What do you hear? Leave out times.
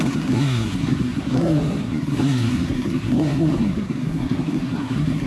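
Sport motorcycle engines idling steadily.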